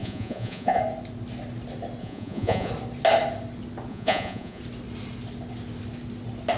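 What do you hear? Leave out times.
A dog barking now and then, single short barks at irregular intervals.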